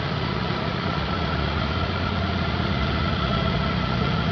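Steady hum of an approaching electric train, with a faint high whine that grows slightly stronger as it nears.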